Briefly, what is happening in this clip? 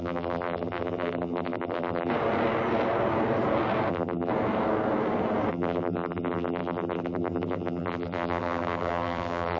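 The Screaming Sasquatch, a Taperwing Waco biplane with a radial piston engine and a jet engine mounted underneath, flying aerobatics overhead.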